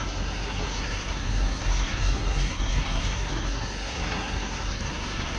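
The engine of a 25-tonne crane lifting a heavy lathe runs steadily with a deep rumble. It grows a little louder for a moment about one and a half to two and a half seconds in.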